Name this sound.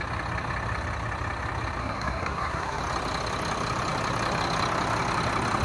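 truck engine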